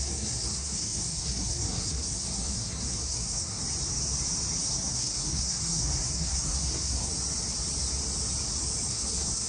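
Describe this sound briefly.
Dense, steady chorus of cicadas.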